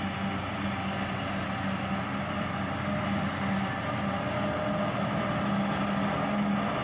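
Claas Jaguar 890 forage harvester running under load, chopping grass and blowing it through its spout into a trailer, with a tractor driving alongside. It is a steady drone with a constant hum, growing slightly louder toward the end as the machines come closer.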